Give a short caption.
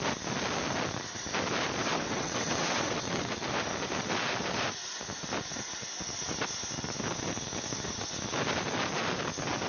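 Hand-held plasma torch cutting through metal plate: the arc and its jet of air make a loud, steady hiss, easing briefly a few times.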